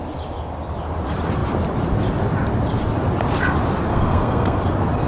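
A person getting up and moving about outdoors: a rustling that swells from about a second in, with two sharp snaps, over faint bird chirps.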